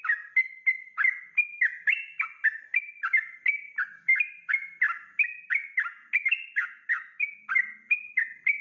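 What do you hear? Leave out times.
Yellow-vented bulbul (trucukan) singing in the fast, unbroken 'ropel' style.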